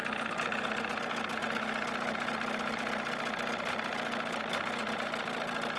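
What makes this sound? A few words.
outboard motor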